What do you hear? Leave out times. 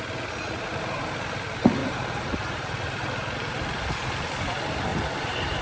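Motorcycle engine running steadily under way, with road and wind noise.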